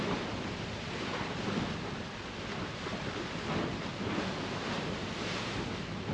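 Drift ice floes grinding and crunching against the hull of an icebreaking boat as it pushes through pack ice, a continuous rumble with irregular swells. Wind buffets the microphone throughout.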